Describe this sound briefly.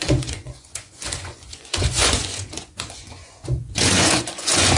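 Baking paper crinkling and rustling in irregular bursts as a baked sponge cake sheet is handled on it, with quiet gaps between the bursts.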